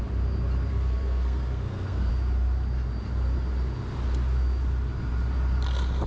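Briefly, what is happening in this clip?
Fishing boat's engines running steadily underway, a deep continuous drone, with the rush of water and wind over it.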